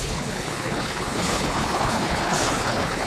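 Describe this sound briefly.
A high-speed automatic heat shrink film wrapping machine running steadily.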